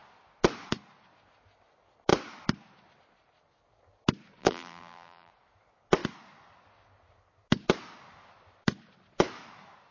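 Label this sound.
firework cake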